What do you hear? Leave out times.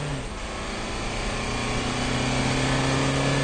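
Mercedes-Benz GLB 200 d 4MATIC, a four-cylinder diesel SUV, driving at full throttle toward and past.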